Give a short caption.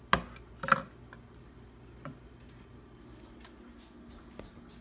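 A hand-held wall sign knocking and tapping against a wall as it is held up to it.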